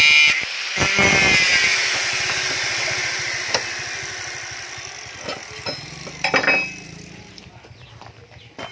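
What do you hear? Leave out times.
Electric angle grinder with a thin abrasive cut-off disc cutting through steel rebar, the motor's whine wavering in pitch as the disc bites.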